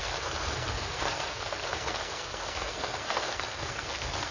A raw recording of thunderstorm that my father recorded, Istanbul, Turkey. Heavy thunderstorm interrupting sleep at 3 am (but it didn't wake me up)